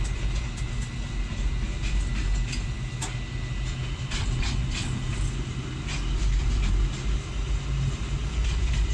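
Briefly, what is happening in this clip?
Steady low rumble of a ZCU-20 diesel-electric locomotive heard from inside its cab while under way.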